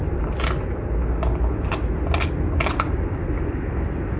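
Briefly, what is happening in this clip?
Thai Ridgeback dog chewing a raw chicken carcass, its teeth crunching and cracking the bones in irregular sharp crunches.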